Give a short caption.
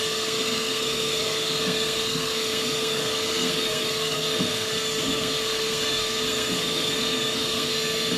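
Drain-cleaning machine motor running steadily with a constant whine while its line works in a root-clogged clay sewer pipe.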